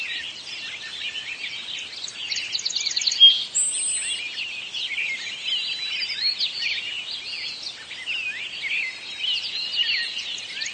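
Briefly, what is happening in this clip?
A busy chorus of songbirds chirping and trilling without a break, an outdoor birdsong ambience.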